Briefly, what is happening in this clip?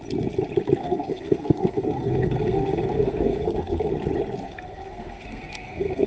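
Scuba diver's regulator breathing heard underwater.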